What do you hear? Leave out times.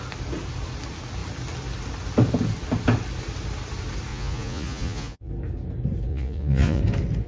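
Vegetables and mushrooms sizzling as they sauté in a pan, with several clatters of a spatula against the pan.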